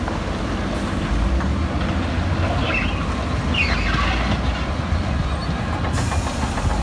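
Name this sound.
construction machinery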